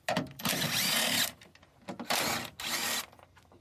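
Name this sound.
power drill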